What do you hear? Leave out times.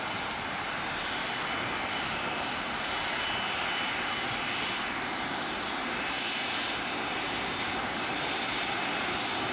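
Airbus A330-200's twin jet engines at taxi power as the airliner rolls past.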